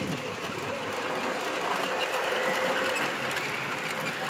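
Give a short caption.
Model subway train running along an elevated layout track.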